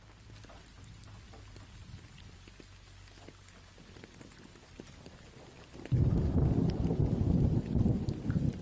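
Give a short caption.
Steady hiss of rain with low rolling rumbles of thunder.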